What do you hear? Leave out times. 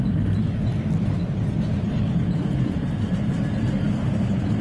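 Older MBTA Red Line subway car running through the tunnel, heard from inside the car: a loud, steady, low rumble of wheels and motors on the rails.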